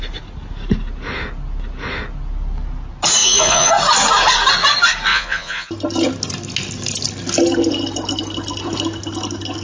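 A loud, sudden noisy outburst about three seconds in, lasting two to three seconds. Then a kitchen tap runs a thin stream of water into a plastic bottle, a steady hiss with a low hum under it.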